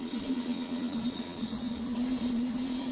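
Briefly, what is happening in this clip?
Bench grinder running steadily with a bolt's dirty threads held against its wire-brush wheel, a constant motor hum under an even hiss.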